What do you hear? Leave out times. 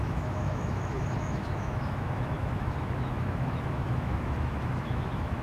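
Steady low hum from the parked pigeon transport lorries.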